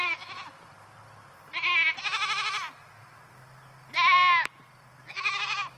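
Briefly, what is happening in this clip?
Goats bleating again and again in short, wavering calls.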